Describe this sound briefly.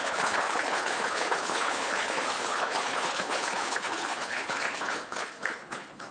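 An audience applauding.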